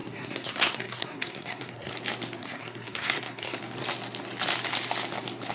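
Foil wrapper of a Topps jumbo baseball card pack being torn open and crumpled in the hands, a run of crinkling and crackling that is loudest about four and a half seconds in.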